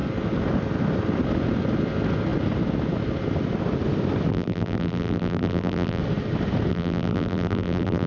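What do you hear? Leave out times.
Motorcycle running steadily at riding speed, with wind rushing over the microphone.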